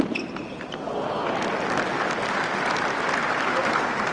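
A tennis ball struck once by a racket, with a shoe squeak on the hard court, then from about a second in the stadium crowd applauds the end of the point.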